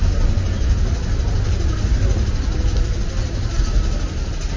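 Busy railway station concourse ambience: a steady deep rumble with a fainter wash of crowd noise above it.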